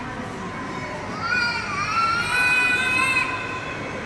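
A young child's long, high-pitched squeal, wavering and held for about two seconds, starting over a second in, over low background murmur.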